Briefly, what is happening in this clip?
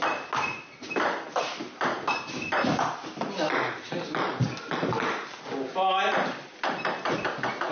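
Table tennis rally: the ball clicking back and forth between the rubber bats and the Cornilleau 740 table in quick runs, with a couple of brief lulls between points.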